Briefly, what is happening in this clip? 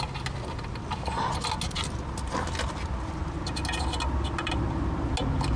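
Screwdriver turning the screws that hold the diffuser on a Jandy variable-speed pool pump: a run of small, irregular metal-and-plastic clicks and ticks.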